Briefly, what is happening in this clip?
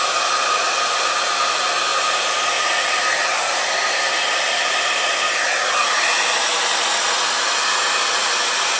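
Hair dryer running steadily on medium-high fan with cool air, blowing wet fluid acrylic paint outward across a canvas. Its tone shifts slightly a few times as it is moved.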